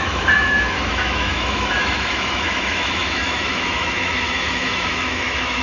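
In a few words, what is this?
train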